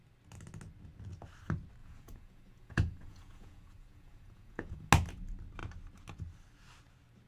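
Clear hard-plastic trading card cases being handled and set down on a tabletop: scattered light clicks and clacks, the two sharpest about three and five seconds in.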